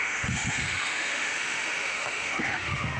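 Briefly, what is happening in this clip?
A small motorboat's engine running steadily over open water.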